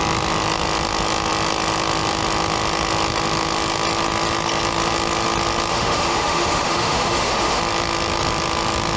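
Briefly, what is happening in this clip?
Champ kart engine running at constant high revs, recorded from a camera mounted on the kart: a loud, even drone whose pitch holds steady, with rushing noise underneath.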